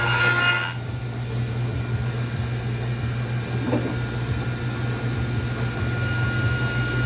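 Table saw cutting through the wall of a wooden box, the cut ending sharply about a second in; the blade then spins free over a steady dust collector hum, and the next pass through the wood starts near the end.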